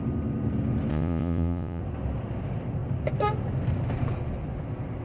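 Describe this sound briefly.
Road noise and a truck's diesel engine heard from inside the cab, a steady low rumble.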